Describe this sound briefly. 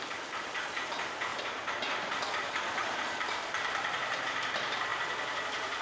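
Metal spatula scraping and clinking against a wok in quick repeated strokes as fried rice is stir-fried, over a steady sizzle of frying.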